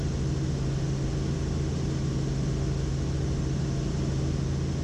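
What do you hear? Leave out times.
Helicopter in flight: the steady, loud drone of its engine and rotors, a strong low hum with a hiss over it, unchanging throughout.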